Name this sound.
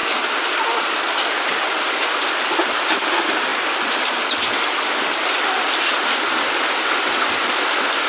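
chicken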